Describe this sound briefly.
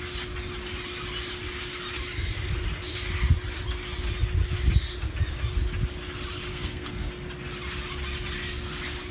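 Wind buffeting the microphone in gusts, with many birds chattering in the trees overhead as short scattered calls. A faint steady hum runs underneath.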